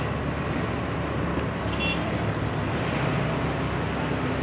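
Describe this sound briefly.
Motor scooter riding along a road: a steady engine hum under constant wind and road noise.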